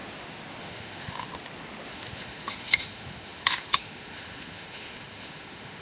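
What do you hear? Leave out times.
Scattered small clicks and taps of hand-handled camp gear as a lid is twisted on a small round container and pieces are picked up and set down, over a steady background hiss.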